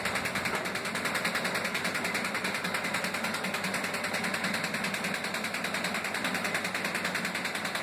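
Automatic paper bag and envelope making machine running: a fast, even mechanical clatter of several strokes a second that keeps a steady pace.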